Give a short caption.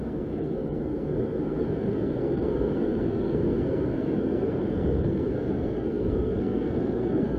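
Steady rush of wind on the microphone mixed with ocean swell washing and breaking over the shore rocks.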